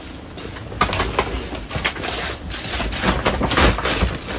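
Scattered light clicks and knocks of small objects being handled and moved about while someone rummages, with a louder knock a little before the end.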